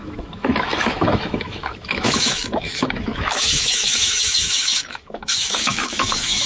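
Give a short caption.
Water splashing irregularly against a kayak hull.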